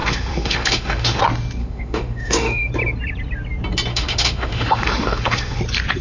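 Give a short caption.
Small motor humming steadily while small mechanical parts click and clatter at irregular intervals, some of the clicks ringing briefly.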